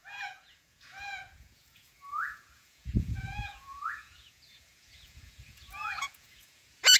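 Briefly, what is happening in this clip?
Female Alexandrine parakeet calling on and off.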